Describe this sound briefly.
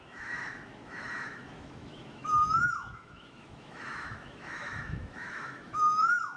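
Male Asian koel calling.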